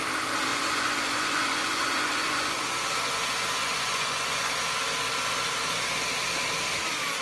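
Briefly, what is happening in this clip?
Vertical band saw running steadily while cutting steel, a constant motor and blade whine.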